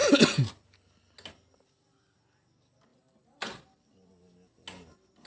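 Sparse light clicks and taps of hand tools on the top of a Mitsubishi 4DR5 diesel engine, four or so, spread about a second or more apart. Just at the start there is a short, loud call whose pitch falls and wavers.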